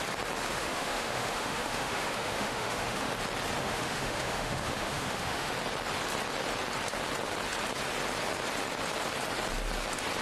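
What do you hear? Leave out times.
Heavy rain pouring down steadily onto pavement and foliage: a dense hiss with a fine patter of drops striking hard ground.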